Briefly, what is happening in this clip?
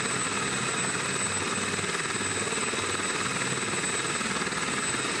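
Aérospatiale/SOKO SA 341 Gazelle helicopter running at speed, with its Turbomeca Astazou turboshaft and Fenestron tail rotor giving a steady high whine over the rotor noise.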